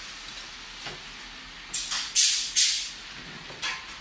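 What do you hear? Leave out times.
Marine captain's seat being swivelled, slid along its metal floor rail and adjusted by its levers: a string of short scraping and clunking sounds from the rail, swivel and adjuster mechanisms, irregularly spaced.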